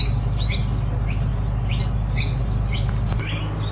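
Small aviary birds chirping: a series of short, high chirps, two or three a second.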